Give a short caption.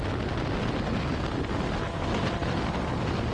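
Onboard sound of an open-cockpit Seven-style race car at racing speed: the engine running hard under heavy wind buffeting on the microphone.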